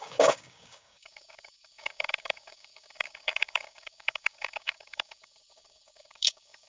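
Small clicks, taps and scratches of hand tools working on the trimmer's circuit board and red battery wire during desoldering and cleaning. There is a louder click about half a second in, a run of small ticks in the middle, and a few sharp clicks near the end.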